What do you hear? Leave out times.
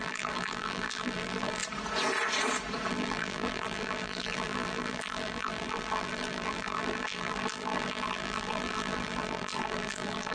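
Close-miked eating.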